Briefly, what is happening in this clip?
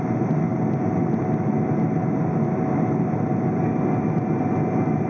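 Steady cabin noise of a KLM Boeing 777-200 in flight, heard from a window seat: the drone of its GE90 engines and the rush of air past the fuselage.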